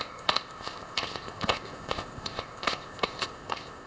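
Small, irregular metal clicks and taps as a monitor-mount plate is handled and turned on its fitting.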